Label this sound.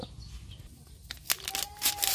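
foil packet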